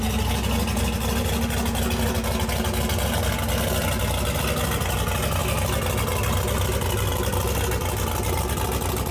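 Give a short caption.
Turbocharged 5.3 L LS V8 with a Summit stage 2 camshaft idling cold in a third-generation Camaro, a steady, loud idle.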